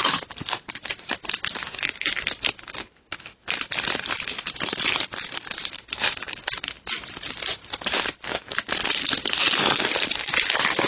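Foil trading-card booster pack wrapper being torn open and crinkled by hand: dense crackling in spells, with a short pause about three seconds in, loudest near the end.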